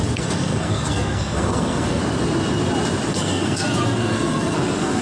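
Steady roadside street noise with a low traffic rumble and a few light clicks.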